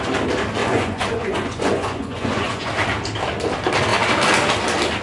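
Plastic snack sachets crinkling and rustling in a dense, crackly patter as several people handle them and tip the contents into their mouths.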